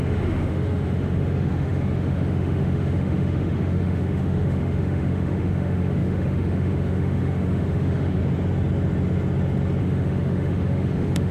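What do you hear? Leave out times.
Class 323 electric multiple unit heard from inside while running at a steady speed: a steady rumble with a low, even hum.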